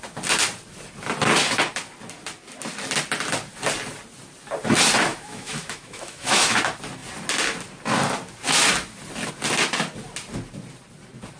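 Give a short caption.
Large latex balloon being sat and bounced on, its rubber squeaking and rubbing against fur.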